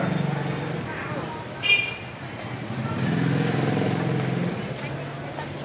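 A motor vehicle engine running close by, its low hum swelling twice, over market hubbub with voices. A short high-pitched tone sounds about two seconds in.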